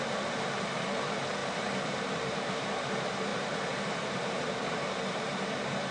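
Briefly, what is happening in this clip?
Glass electric kettle heating water: a steady hiss as steam bubbles form on the hot element and collapse in the cooler water above, the noise of water heating toward the boil.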